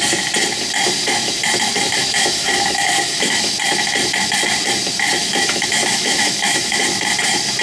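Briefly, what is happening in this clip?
Two model live-steam engines, a hypocycloidal Cyclope-type engine and a beam engine, running together on steam: a fast, steady clatter of ticks from their exhaust beats and moving parts.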